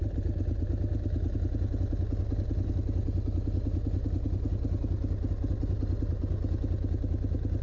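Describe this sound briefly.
Ducati Monster S2R 1000's air-cooled L-twin engine, first running on the move with wind noise.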